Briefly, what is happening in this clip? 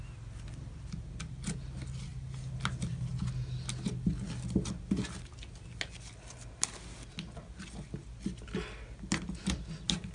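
Glitter slime being squeezed, stretched and pressed by hand.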